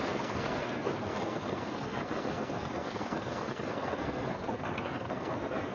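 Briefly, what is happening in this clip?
Light helicopter hovering close by: a steady, loud rush of rotor and engine noise, mixed with its downwash buffeting the microphone.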